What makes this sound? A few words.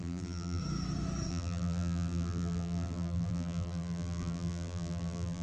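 engine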